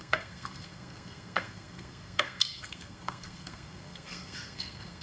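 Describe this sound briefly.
Eating noises from a hand-eaten shrimp meal: about six scattered sharp smacks and clicks of lips, fingers and shell. A low steady hum runs underneath.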